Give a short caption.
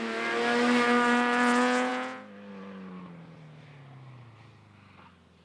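Rally car engines at full throttle as two cars pass one after the other.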